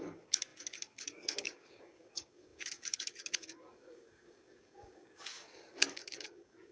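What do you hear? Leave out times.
Barber's scissors snipping beard hair over a comb: quick runs of crisp snips with short pauses between.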